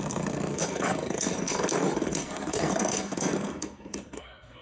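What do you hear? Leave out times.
Two Beyblade spinning tops whirring around a plastic stadium bowl and clattering against each other, with sharp irregular clicks as they collide.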